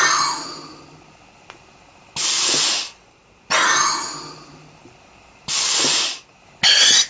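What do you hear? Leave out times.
Compressed air hissing into and out of pneumatic artificial muscles as they are inflated and vented, about ten short hisses in turn.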